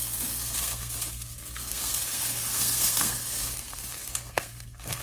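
Plastic packaging rustling and crinkling as it is handled, with scattered clicks, over a steady low hum.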